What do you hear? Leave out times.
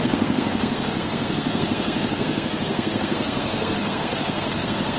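Sawmill band saw running and ripping a waru (sea hibiscus) log lengthwise: a steady, loud mechanical drone with the hiss of the blade in the wood, swelling a few times as the cut goes on.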